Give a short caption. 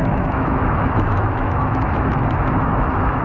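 Steady, loud rush of wind and water noise from a small powerboat running fast through choppy sea in storm wind, with the wind buffeting the camera microphone and the hull and outboard motors under it.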